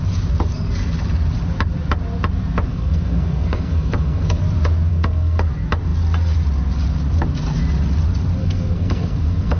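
Cleaver chopping roast meat on a thick round wooden chopping block: an irregular run of sharp knocks. A steady low rumble runs underneath and is the loudest part of the sound.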